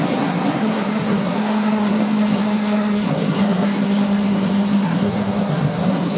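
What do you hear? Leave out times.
Airboat engine and propeller running at a steady drone.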